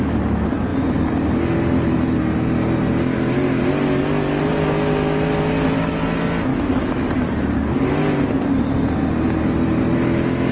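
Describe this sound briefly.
A dirt late model's CRUSA 604 crate engine, a small-block Chevrolet V8, heard from inside the cockpit at racing speed.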